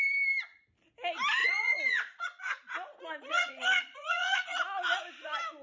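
Moluccan cockatoo screaming: a long, flat, shrill scream just after the start and a louder arched one about one and a half seconds in, followed by a quick run of shorter, speech-like calls.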